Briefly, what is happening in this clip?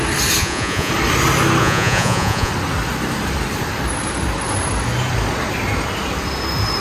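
City street traffic.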